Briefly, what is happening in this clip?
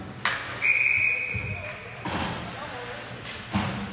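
Ice hockey play in a rink: sharp knocks of sticks and puck against the ice and boards, several times over.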